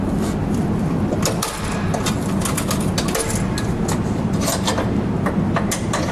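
Scattered metal clicks and clanks from the M3M .50-calibre machine gun's door mount and its linked ammunition belt as the gun is swung through its traverse and elevation ranges, a check that nothing catches. A steady low hum runs underneath.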